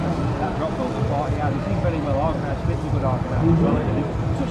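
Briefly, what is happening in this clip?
A man talking continuously over a steady low background rumble.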